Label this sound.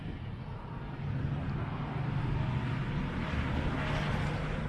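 vehicle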